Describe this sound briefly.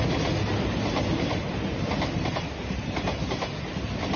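JR Shikoku 2700 series diesel limited express train passing close by, its wheels clacking over the rail joints.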